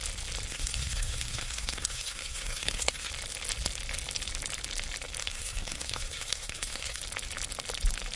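Pork chicharon pieces deep-frying in a pot of hot oil: a steady sizzle packed with many sharp crackles and pops.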